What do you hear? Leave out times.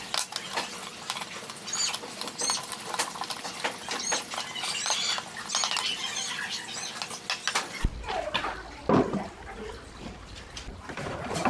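Many light clicks and taps at irregular intervals, with short high squeaks in between.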